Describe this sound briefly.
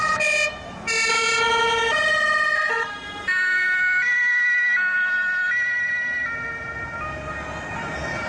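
Several fire engines' two-tone sirens sound at once, their alternating tones overlapping, as a column of fire trucks drives past.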